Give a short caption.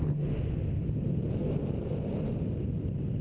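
Wind noise on the camera's microphone during a paraglider flight: a loud, steady, low rush of airflow buffeting the mic.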